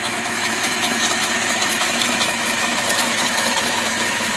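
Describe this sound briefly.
Electric meat grinder running, its auger crushing whole green grapes and forcing the pulp through the perforated plate, a steady motor sound mixed with a dense crackle.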